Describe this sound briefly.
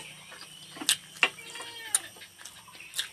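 Birds calling off and on.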